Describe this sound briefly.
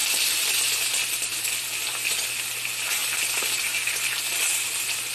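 Steady crackling sizzle like food frying, over a faint low hum. It starts abruptly after a sudden cut, with small crackles scattered through it.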